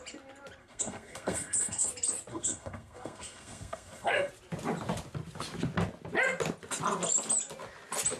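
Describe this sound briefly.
Puppy giving short barks in play, in two bunches.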